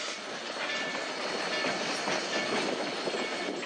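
Narrow-gauge flatcars loaded with logs rolling past, their wheels clicking over the rail joints with irregular knocks and clanks of the cars.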